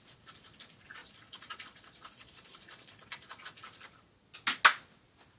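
Hands rummaging through painting supplies: a run of light rustling, clicks and taps for about four seconds, then two sharp knocks close together near the end.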